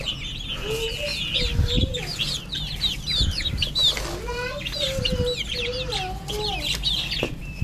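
Chickens clucking in drawn-out, wavering calls, over a busy chatter of quick high chirps from small aviary birds.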